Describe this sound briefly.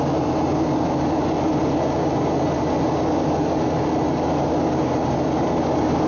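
Airliner cabin noise in flight: the steady drone of the engines and rushing air, with a low hum that does not change.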